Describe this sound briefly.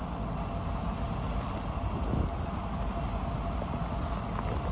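Severe thunderstorm with microburst winds: heavy rain and strong wind buffeting the microphone in a loud, steady rush.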